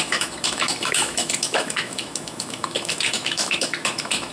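Bottle of Samyang 2x Spicy sauce being shaken by hand: a quick, irregular run of light clicks and taps, several a second.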